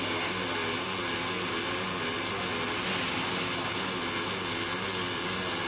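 Robotic MIG welding arc running steadily, a continuous hiss and buzz over a low steady hum.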